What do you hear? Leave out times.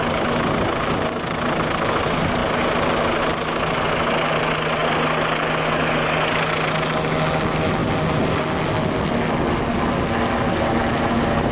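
Helicopter hovering close overhead, its turbine and rotor making a loud, steady noise, with a low hum running through it for much of the time.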